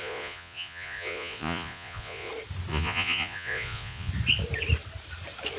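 Goats bleating in short scattered calls, with low thumps and knocks around the middle, the loudest a thump near the end.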